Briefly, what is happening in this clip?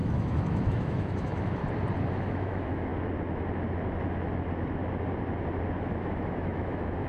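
AutoGyro Eagle gyroplane's engine and pusher propeller running steadily, mixed with wind rush on the microphone as the aircraft rolls along the runway.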